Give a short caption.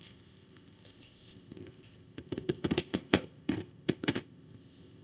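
Vacuum cleaner running steadily with its hose on a carpet.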